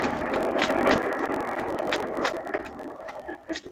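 Lazy Susan turntable spun by hand under a paint-pour canvas: its bearing gives a rolling rumble with small clicks that dies away as the spin slows.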